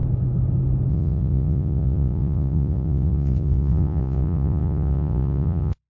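Ferrari 812 Superfast's V12 engine and road noise heard inside the cabin while cruising, a steady low drone that cuts off abruptly near the end.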